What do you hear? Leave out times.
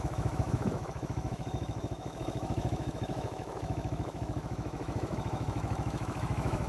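Motorcycle engine running as it rides along, with a dense low pulsing.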